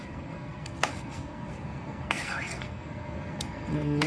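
A metal spoon clinking against a steel pot while stirring thick pudding: a sharp clink at the start and another about a second in, over a steady background hum.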